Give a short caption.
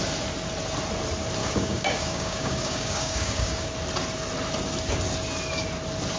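Wooden spatula stirring chicken curry in a non-stick pan while the gravy sizzles.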